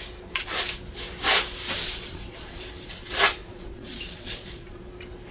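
Handling noise from the partly disassembled body of a Canon EOS 60D camera worked by hand: small scattered clicks and rustles of its metal and plastic parts. Two sharper, louder clicks come about a second and a half and three seconds in, over a faint steady hum.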